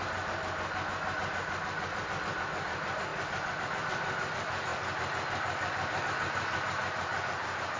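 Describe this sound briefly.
Honda VTX 1800R's 1,800 cc V-twin engine idling steadily.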